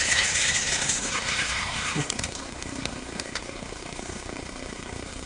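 Spinning reel on a feeder rod being cranked, winding in braided line with a fast whirring tick, which stops about one and a half seconds in. A few light clicks from the reel follow.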